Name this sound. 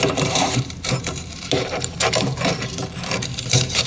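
rotary tool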